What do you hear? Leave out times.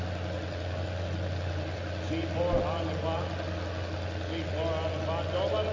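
Demolition derby cars' engines idling, a steady low drone.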